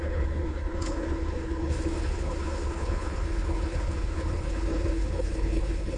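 A loud, steady low rumble with a droning hum over it. About one and a half seconds in, a high hiss joins it and holds steady.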